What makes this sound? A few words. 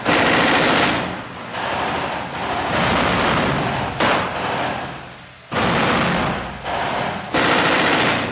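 machine gun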